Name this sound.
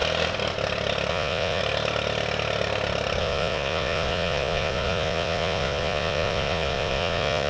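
tractor engine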